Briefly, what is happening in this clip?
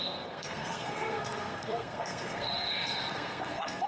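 Ambience of a busy wrestling arena: scattered distant shouting voices from coaches and spectators, short high squeaks from shoes on the mats again and again, and frequent sharp knocks.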